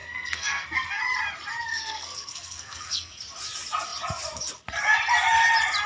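Rooster crowing twice: one crow just after the start and a louder one about five seconds in.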